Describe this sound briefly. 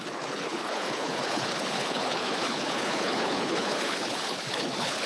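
Choppy sea water rushing and splashing against the hull of a moving pedal kayak, with wind on the microphone.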